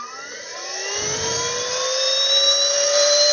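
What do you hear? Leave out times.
Repaired CZK6650 cordless handheld vacuum cleaner's motor whining faintly.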